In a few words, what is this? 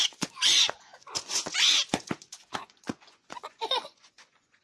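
monkey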